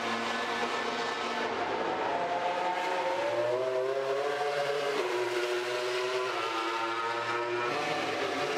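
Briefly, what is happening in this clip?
MotoGP racing motorcycles running at speed past the track, with loud engine notes that climb in pitch through the gears and drop again as they brake and pass, several times over.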